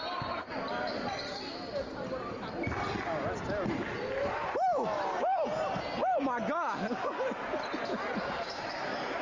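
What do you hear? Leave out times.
Live sound of a basketball game in a gymnasium: voices in the crowd, a ball bouncing on the hardwood floor, and the echo of the hall.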